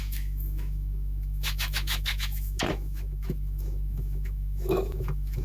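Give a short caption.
Hand-twisted salt mill grinding salt in short runs of rapid clicks.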